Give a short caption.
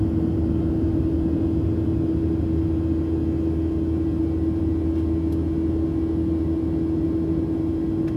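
Cabin noise of a Boeing 737-700 in climb, heard from inside the cabin beside the engine: its CFM56-7B engines running steadily, with a strong steady droning tone over a low rumble and an airflow hiss.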